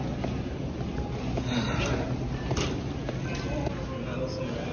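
Big-box store ambience: a steady low hum with faint, indistinct background voices and a few small clicks and clatters.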